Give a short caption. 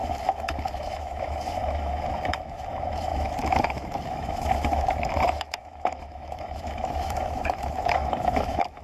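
Steady rolling rumble and hum of a bike ride along a dirt forest trail, picked up by a camera mounted on the bike, with small knocks and rattles. The level dips briefly several times.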